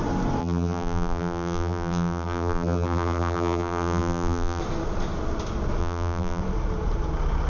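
Dennis Trident double-decker bus's diesel engine and drivetrain heard from inside the passenger saloon as the bus drives. The engine note rises from about two seconds in, then drops around three and a half seconds in, like a gear change.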